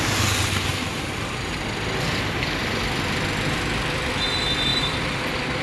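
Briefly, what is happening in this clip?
Heavy, slow-moving traffic of buses and cars, led by a city bus's diesel engine running as it creeps past close by.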